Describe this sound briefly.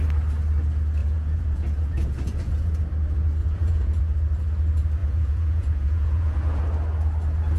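Steady low engine drone of a road vehicle, heard from on board while riding.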